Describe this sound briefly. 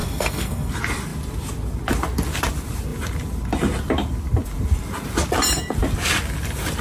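Metal hand tools and bolts clinking and knocking as a socket wrench is worked on a Jeep's front sway bar hardware: scattered, irregular clinks.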